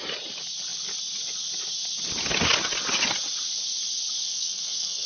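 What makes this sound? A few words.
rustling leaves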